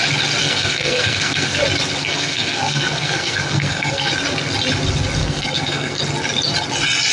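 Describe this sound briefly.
Ghevar batter frying in a deep pot of hot oil.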